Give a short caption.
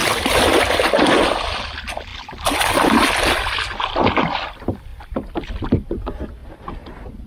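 A hooked peacock bass thrashing at the surface beside a kayak.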